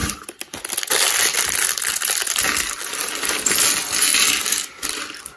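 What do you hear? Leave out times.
Plastic parts bag crinkling while small plastic building bricks rattle and click against each other.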